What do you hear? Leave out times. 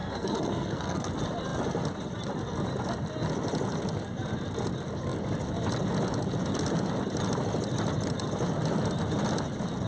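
Road noise inside a moving vehicle on a rough road: a steady low rumble with constant small rattles and knocks from the cabin as it jolts along.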